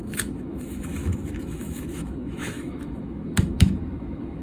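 A paper label's backing being peeled and the sticker pressed onto a plastic 3.5-inch floppy disk by hand, giving soft paper rustling. There is a sharp click about half a second in and two quick taps close together near the end.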